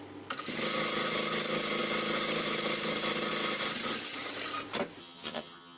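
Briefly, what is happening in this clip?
Industrial sewing machine: its motor hums at rest.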